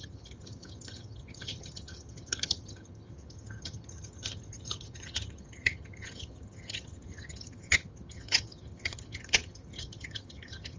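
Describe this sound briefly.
Tabby cat chewing and biting a raw goose neck.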